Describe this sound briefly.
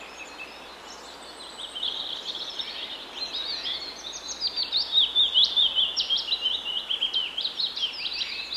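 Several small birds singing and chirping, a busy overlapping chorus of quick high notes, over a faint steady outdoor hiss.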